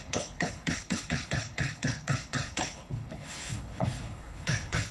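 A hammer striking a wood chisel in quick succession, about six blows a second, chopping out a mortise in a wooden plank. The blows stop about three seconds in, and a few more strikes follow near the end.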